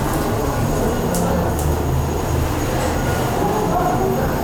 Alone on the funicular getting to the castle. Once arrived, I walk across a group of students and finally walk outside with a view on the valley